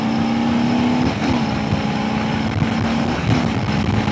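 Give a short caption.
Stock Milwaukee-Eight V-twin of a 2022 Harley-Davidson Road Glide Limited accelerating hard through the gears.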